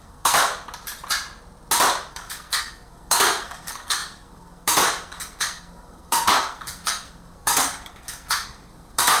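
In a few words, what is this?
airsoft pistol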